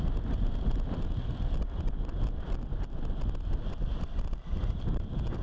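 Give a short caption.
Steady wind rush buffeting the microphone of a camera riding on a moving recumbent trike, heaviest in the low rumble.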